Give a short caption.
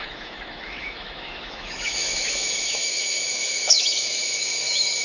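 Rainforest bird chorus of mixed chirps and calls.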